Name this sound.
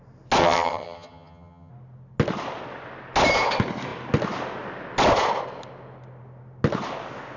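pistol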